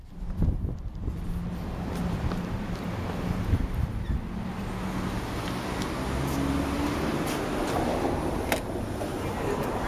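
City street traffic noise with wind rumbling on the microphone, a low engine hum running under it. A few sharp clicks come in the second half.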